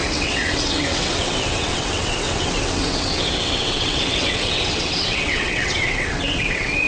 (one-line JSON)
{"title": "Early in the morning with mosquitos, Taavi Tulev", "latitude": "59.39", "longitude": "25.56", "altitude": "72", "timezone": "Europe/Berlin"}